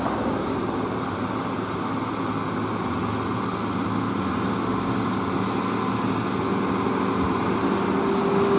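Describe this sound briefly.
Diesel engines of heavy tanker trucks working up a hill grade. One truck pulls away early on.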